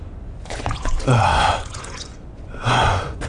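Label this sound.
human voice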